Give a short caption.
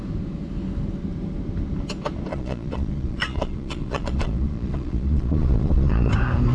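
A wrench tightening the nut on the enclosure's mounting bolt.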